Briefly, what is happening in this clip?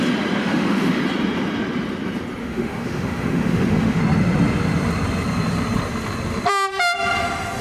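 A container freight train rolling past.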